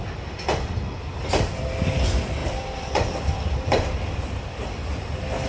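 JR Freight container train of Koki 107 flatcars rolling past at steady speed: a low rumble of wheels with a clack roughly every second as wheelsets cross rail joints, and a faint thin whine coming and going.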